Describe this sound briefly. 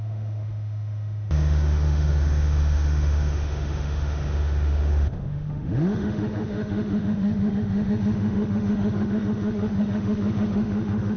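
Outboard motor running at speed.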